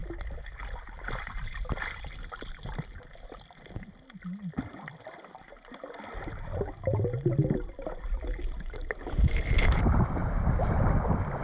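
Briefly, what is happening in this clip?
Water heard from an underwater camera: a muffled, uneven wash of water movement and bubbling as swimmers kick along the sandy bottom.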